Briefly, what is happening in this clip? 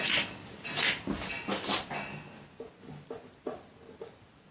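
Irregular clicks, light knocks and rustling of hands working on a wood chipper's sheet-metal hopper and its parts.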